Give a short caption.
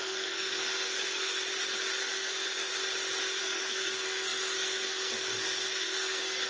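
Electric drill running steadily, spinning an abrasive wheel against the lobe of a hand-held motorcycle camshaft as the lobe is ground down by hand. A steady motor whine over a grinding hiss.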